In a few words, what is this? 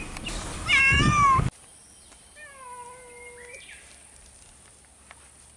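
cat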